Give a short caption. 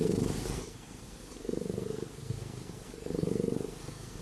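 Domestic cat purring.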